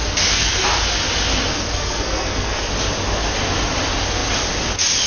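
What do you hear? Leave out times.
Robotic palletizing line running: a steady low hum of conveyor and machine drives.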